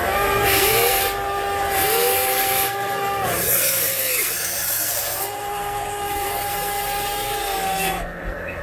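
Electric motors of a 1/14-scale Volvo EC160E RC excavator whining as the boom and bucket move. The whine comes in two long runs of a few seconds each, rising in pitch as each starts and dropping as it stops, with bursts of hiss alongside.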